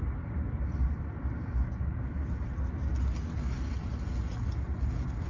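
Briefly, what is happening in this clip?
Steady low hum heard inside a parked car's cabin, typical of the engine idling with the climate fan running. Scattered small clicks and rustles of eating from a takeout container are heard over it.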